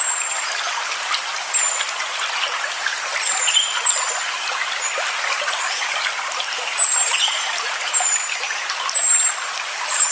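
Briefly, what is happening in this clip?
Steady trickling and running of a small stream.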